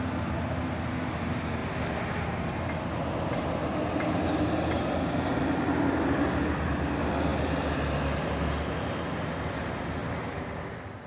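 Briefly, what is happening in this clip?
Heavy diesel trucks, a Mitsubishi Fuso Fighter and a Hino box truck among them, labouring up a steep climb with a vehicle horn tooting.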